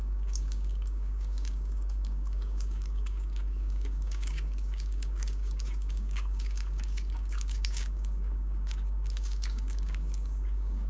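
A person biting into and chewing a cheese stick snack: scattered short clicks of chewing, over a steady low hum.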